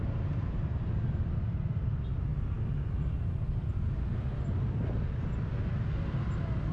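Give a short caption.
Street traffic noise with a steady low rumble.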